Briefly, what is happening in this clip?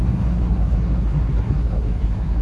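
Pontiac Firebird's 455 V8 running steadily.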